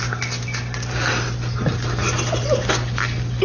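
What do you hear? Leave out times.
Easy Mac cheese powder packet being handled and crinkled while someone tries, and fails, to tear it open.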